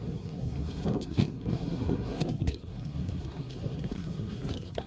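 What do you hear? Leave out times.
Mountain bike riding fast on dirt singletrack: wind rushing over the camera microphone and knobby tyres rolling on dirt, with frequent clicks and rattles from the bike over bumps. The rush swells and fades as speed changes.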